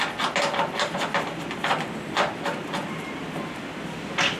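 Light clicking and tapping as the brass gas fitting of a TIG torch hose is turned by hand onto the welder's threaded gas outlet, many small clicks in the first few seconds, then one sharper knock near the end.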